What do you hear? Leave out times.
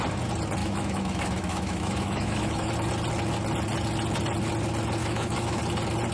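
Big-block Chevy V8 in a 1981 Malibu drag car running at idle.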